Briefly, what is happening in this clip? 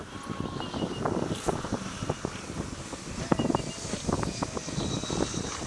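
Small waves lapping and slapping irregularly against the kayak hull, over a low rumble of wind on the chest-mounted microphone.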